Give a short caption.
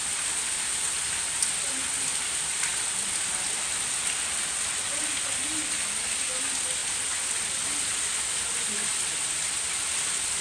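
Heavy rain falling steadily: a constant, even hiss of downpour with no let-up.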